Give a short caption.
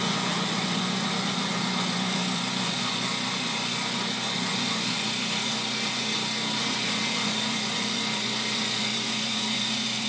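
Double-axis CNC wood lathe running steadily, spinning two baseball bat blanks as its cutters turn the wood, a constant motor hum under the hiss of cutting.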